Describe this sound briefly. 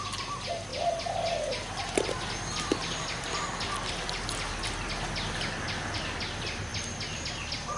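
Forest ambience.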